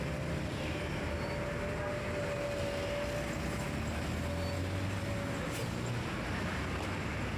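Large coach bus engine running as the bus pulls away slowly, the rumble swelling about halfway through. A single steady high tone is held over it for about five and a half seconds, then stops.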